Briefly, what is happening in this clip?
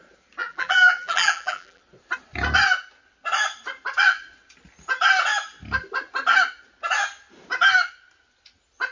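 Chickens clucking.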